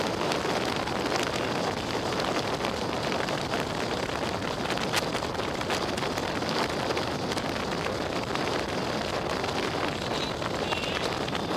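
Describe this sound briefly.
Steady wind rushing over the microphone of a camera on a motorcycle riding at road speed, with the engine and tyre noise blended in underneath.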